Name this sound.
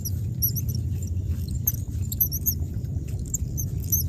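birds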